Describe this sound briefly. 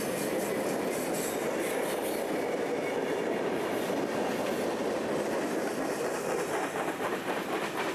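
Freight cars of a long train rolling past close by: a steady rumble and clatter of steel wheels on the rails.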